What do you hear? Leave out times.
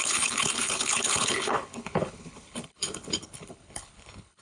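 A knife cutting raw green plums and a metal spoon clinking and scraping against a ceramic bowl, in scattered short knocks and clicks.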